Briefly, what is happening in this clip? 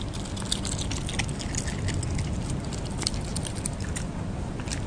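A wild canid chewing and biting cooked penne pasta off the pavement: a run of irregular wet clicks and crunches from its jaws, over a steady low hum.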